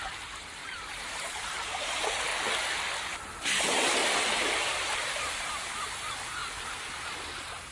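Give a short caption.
Ocean surf washing onto a beach: a hiss that swells and fades.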